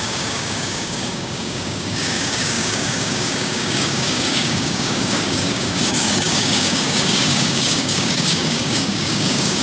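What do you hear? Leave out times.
Freight wagons rolling past at close range.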